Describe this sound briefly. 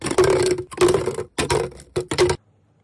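Light clinks and taps.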